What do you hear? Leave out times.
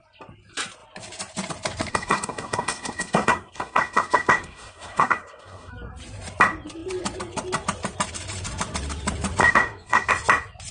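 Large knife blade whittling a thin wooden stick against a wooden plank: quick runs of short, sharp scraping and chopping strokes.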